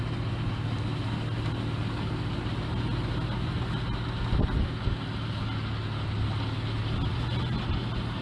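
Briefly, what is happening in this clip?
Engine of a swather converted to a snowblower running steadily under load while its blower throws snow.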